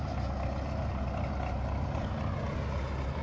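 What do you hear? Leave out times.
Diesel farm tractor engine running steadily at low revs, a low, even drone.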